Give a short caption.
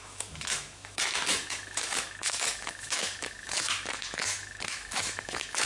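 Thin packaging crinkled and crushed in the hands close to the microphone: a run of sharp crackles.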